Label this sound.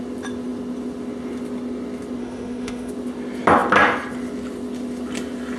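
glass bowl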